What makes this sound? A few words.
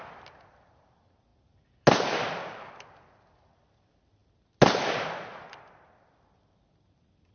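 revolver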